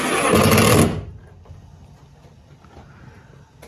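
Cordless drill/driver running as it drives a screw into a wooden door-frame header. It gets louder for about half a second as the screw seats, then cuts off about a second in. Near silence after, with a few faint ticks.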